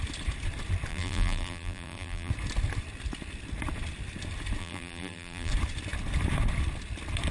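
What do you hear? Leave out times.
Ellsworth Evolve mountain bike riding fast down a rough dirt singletrack: a constant low rumble of tyres over dirt, roots and rocks, with frequent clattering knocks and rattles from the bike.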